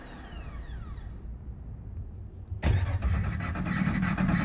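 Jeep Wrangler TJ 4.0-litre inline-six being turned over by its starter for a compression test. A burst of cranking stops at the start and the starter's whine falls away, then a second burst of rhythmic cranking comes about three seconds in and lasts about two seconds, again ending in a falling whine. The compression gauge's hose is not seating in the spark plug hole.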